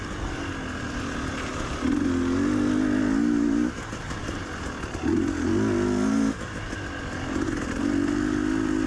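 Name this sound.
dirt bike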